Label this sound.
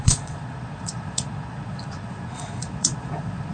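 plastic bricks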